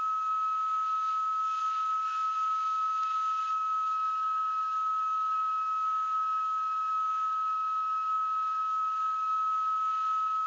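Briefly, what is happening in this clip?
Organ pipe blown with helium, sounding one loud steady whistle-like note with a fainter higher overtone over a light breathy hiss of the jet.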